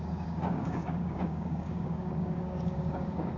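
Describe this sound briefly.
Tata Hitachi tracked hydraulic excavator working: the diesel engine and hydraulics run steadily, with a faint tone that comes and goes as the arm and bucket move. Several short sharp knocks of bucket and rock break through.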